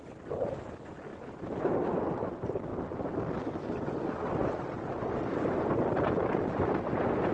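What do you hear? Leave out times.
Wind rushing over the microphone of a skier moving down a groomed piste, with skis sliding on the snow.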